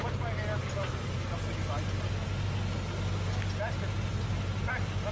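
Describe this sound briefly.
Land Rover Discovery's engine running steadily at low revs as it crawls down a steep slickrock slope.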